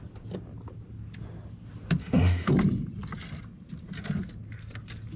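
Light knocks and clicks in a small fishing boat, with a louder knock about two seconds in and a faint steady low hum underneath.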